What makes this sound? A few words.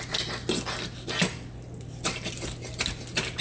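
knife cutting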